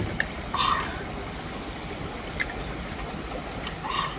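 A few sharp clicks of metal spoons against bowls while eating, with two brief soft hissy sounds, over a steady high-pitched insect drone.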